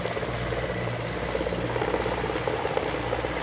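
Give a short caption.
Three Mi-17 helicopters flying past in formation: a steady rotor beat over turbine noise.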